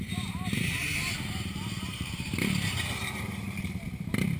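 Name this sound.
ATV engine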